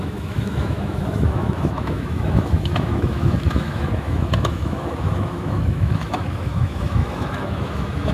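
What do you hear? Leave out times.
Riding noise from an e-bike on the move: a steady low rumble of tyres and wind, with short low hums that come and go and a few sharp clicks or knocks.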